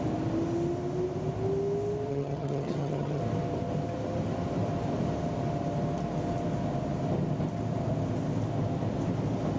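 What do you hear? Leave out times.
Enshu Railway electric commuter train running along the line, with a steady rumble of wheels on rails.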